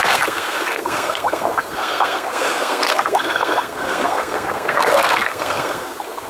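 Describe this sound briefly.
A small boat being rowed or paddled through shallow marsh water.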